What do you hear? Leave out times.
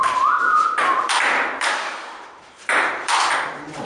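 Table tennis rally: a plastic ball clicking off paddles and the table top at an uneven, quick pace.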